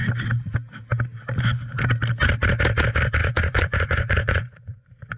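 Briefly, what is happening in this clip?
Airsoft guns firing: scattered sharp cracks.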